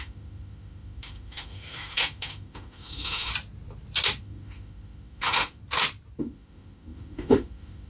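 Metallic clicks and clacks with a short scraping rattle from loading and handling a brass-framed Henry lever-action rifle in .45 Long Colt. Two loud clacks about half a second apart, a little past the middle, fit the lever being worked open and shut to chamber a round.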